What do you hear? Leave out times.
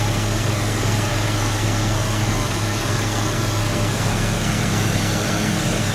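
Light aircraft's engine and propeller running steadily, heard loud inside the cockpit: a constant low drone under a strong rushing hiss.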